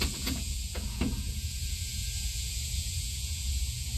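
Electric fuel pump for a Holley Sniper fuel-injection system running with the ignition on: a steady hiss over a low hum. A few faint clicks in the first second and a half.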